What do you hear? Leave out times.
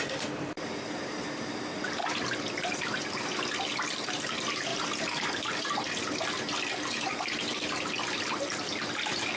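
Kitchen tap running onto a tuna collar as hands rinse it in a stainless steel sink, the water splashing into a plastic tub below.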